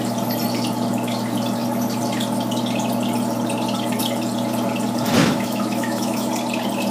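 Aquarium filter running: water trickling and dripping into the tank over a steady electric pump hum. A single short bump about five seconds in.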